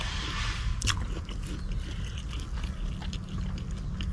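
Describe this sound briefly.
Close-miked eating of soft montong durian flesh.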